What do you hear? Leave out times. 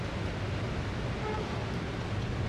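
Steady rushing noise of wind and sea, as heard on a moving ship, with a low machinery hum underneath.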